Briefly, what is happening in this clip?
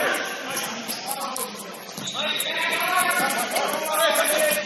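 Futsal players' shouted calls echoing in a large gym during play.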